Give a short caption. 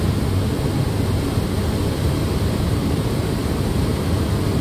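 Steady rushing air noise of a car-body paint booth, mostly low and even.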